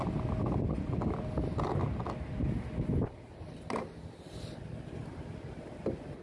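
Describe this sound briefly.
Loud rustling and knocking as the phone is handled while getting out of a car.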